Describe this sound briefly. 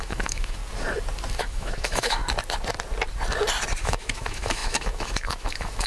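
Close-miked biting and chewing of frozen ice cream bars, a dense run of quick crackling clicks, over a steady low hum.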